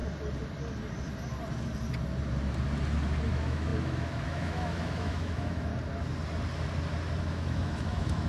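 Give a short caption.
Car engine and road noise heard from inside the cabin on a winding mountain road.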